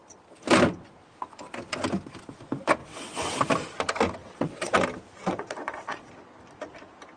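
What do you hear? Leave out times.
Plastic interior trim panel and seat belt being handled and fitted into a car's rear quarter: scattered clicks, knocks and rustles.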